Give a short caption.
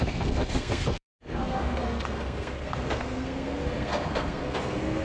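Passenger train running, heard from an open coach doorway: rushing wind and rail noise.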